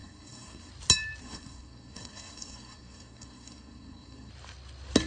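Two sharp metallic pings with a brief ring, about a second in and again near the end: an Easton metal baseball bat being struck.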